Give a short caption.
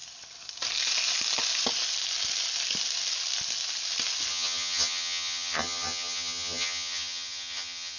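Canned mackerel and sliced onion sizzling in oil in a nonstick frying pan, stirred with a spatula that knocks and scrapes on the pan.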